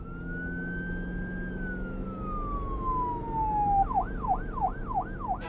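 Police car siren sounding a wail that rises, then falls slowly, then switches about three and a half seconds in to a fast yelp of about three sweeps a second.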